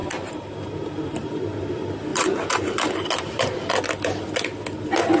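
Crisp roasted skin of a Balinese babi guling suckling pig crackling in sharp clicks as a knife is worked along its back. A few crackles come at the start, then a dense run of several a second from about halfway through.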